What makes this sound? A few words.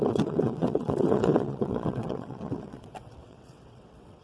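push car wheels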